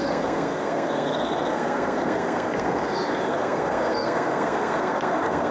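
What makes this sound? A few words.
diesel locomotive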